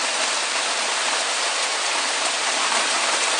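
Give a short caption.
Soft rain falling steadily: an even hiss of many fine raindrops with a light patter.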